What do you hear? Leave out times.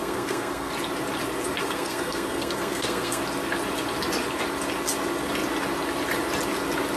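Bacon sizzling in a nonstick pan, with frequent sharp pops of spitting fat and the occasional click of metal tongs against the pan, over a steady low hum.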